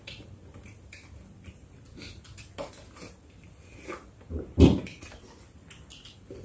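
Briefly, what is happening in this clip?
Eating at a table: chewing and lip smacking, with scattered light clicks of spoons and fingers on plates. There are a few louder short sounds.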